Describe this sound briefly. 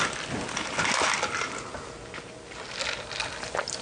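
Soft rustles and a few light clicks of plastic iced-coffee cups being handled and drunk from, one through a straw.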